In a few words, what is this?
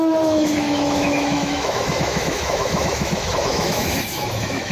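train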